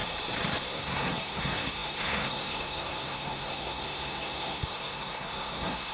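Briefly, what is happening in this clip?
Isobutane rushing out of a can through the open tube of a Green Machine butane dispenser: a steady hiss of escaping gas.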